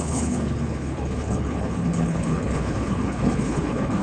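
Inside a 2005 New Flyer D40LF transit bus under way: its Cummins ISL diesel engine runs with a steady low drone over road noise.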